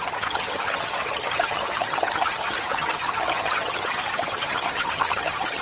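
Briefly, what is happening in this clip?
A steady, even rushing sound like running water, sprinkled with faint small ticks.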